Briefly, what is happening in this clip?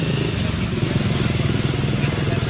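Steady low rumble of distant motor traffic, with three brief high chirps spread through it.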